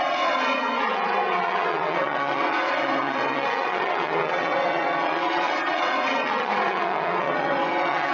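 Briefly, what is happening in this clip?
Church bells ringing a peal of changes: many bells struck in turn in repeating descending runs.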